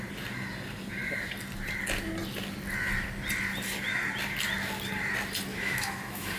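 Crows cawing over and over, about two calls a second, with sharp wet clicks from rice and curry being mixed by hand and chewed.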